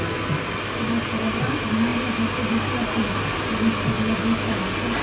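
A steady hiss of room noise, with the faint soundtrack of a television playing underneath.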